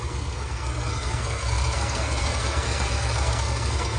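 Ford 390 V8 in a 1974 F250 idling steadily, heard with the hood open.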